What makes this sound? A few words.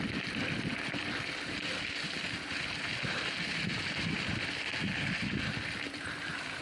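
bicycle tyres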